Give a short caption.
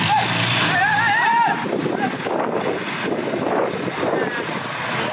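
Men talking over a small bulldozer's running diesel engine in the open.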